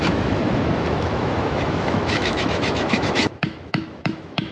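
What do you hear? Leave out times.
Knife whittling a wooden stick, a steady scraping with faint strokes.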